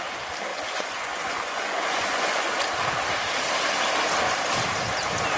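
Water sloshing and splashing as African bull elephants wade and swim through a shallow dam, a steady even wash, with one sharp click near the end.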